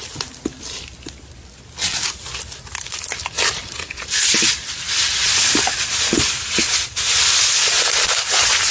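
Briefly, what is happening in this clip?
Small white foam beads crackling and popping as green slime is squeezed and kneaded into a bowl of them to make floam.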